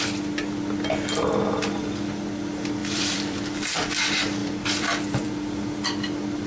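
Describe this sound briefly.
Kitchen knife chopping arugula on a wooden cutting board.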